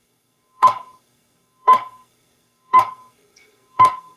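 Film-leader countdown beeps: four short, identical beeps, one each second, each starting with a sharp click.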